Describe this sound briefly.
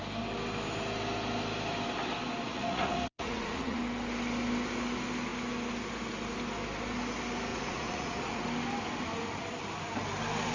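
Sumitomo SH210 hydraulic excavator's diesel engine running steadily under load as the machine works and dumps soil.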